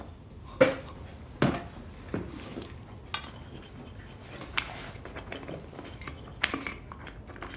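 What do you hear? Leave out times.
A light bulb being changed by hand in a ceiling fitting: scattered sharp clicks and knocks, about half a dozen, with light scraping and handling in between.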